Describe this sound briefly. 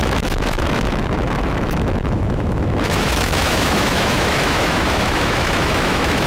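Wind rushing over a camera microphone in the airflow under a parachute canopy.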